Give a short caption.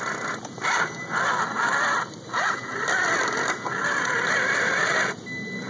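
Axial SCX10 radio-controlled crawler's electric motor and drivetrain whining in repeated short bursts as the throttle is worked on and off while the truck bogs through wet mud. The rear axle is slipping.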